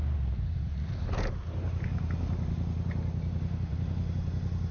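Motorcycle engine running at a steady low pitch while the bike rides in traffic, heard from a camera mounted on the bike. A brief rushing noise comes about one and a half seconds in.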